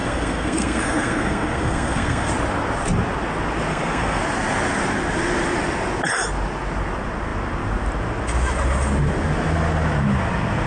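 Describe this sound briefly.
Steady city street traffic noise.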